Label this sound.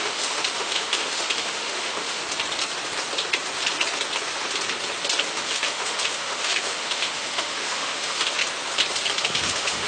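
thunderstorm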